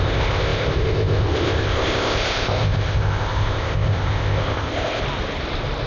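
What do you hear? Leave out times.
Wind buffeting the microphone and surf breaking on the beach.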